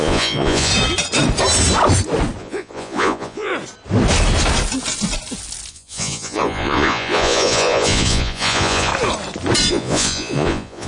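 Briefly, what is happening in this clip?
Fight-scene sound of metal blades clashing and heavy hits in rapid succession, a polearm against a sword.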